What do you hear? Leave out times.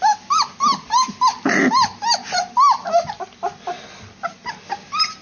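A litter of 19-day-old German Shepherd puppies whining and whimpering for their mother.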